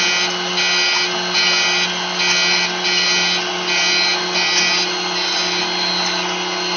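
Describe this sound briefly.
Taft-Peirce surface grinder's wheel grinding a Bridgeport vise jaw.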